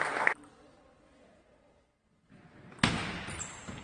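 Celluloid-style table tennis ball knocking on the table at a steady pace, cut off about half a second in, then near silence for about two seconds. About three seconds in a rally starts again with a sharp loud hit, further ball knocks and a brief high squeak in a large hall.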